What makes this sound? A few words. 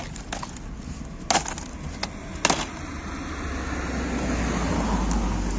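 DVD cases, car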